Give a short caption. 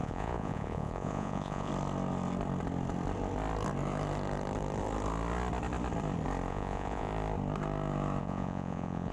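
Yamaha XT trail bike with a straight-piped open exhaust running loud under the rider, amid a pack of other motorcycles. Several engine notes overlap, rising and falling with repeated revving throughout.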